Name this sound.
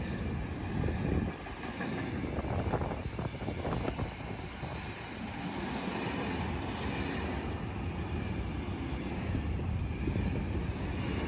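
freight train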